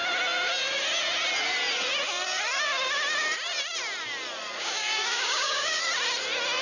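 Several radio-controlled nitro sedans' small two-stroke glow engines running at high revs, their high-pitched notes rising and falling as the cars accelerate and brake. About three and a half seconds in, one car passes close by and its pitch sweeps downward.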